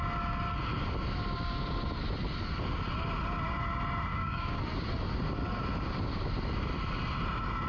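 Heavy wind rushing over the camera microphone on a fast zipline ride, with a steady whine from the trolley's pulley wheels running along the steel cable.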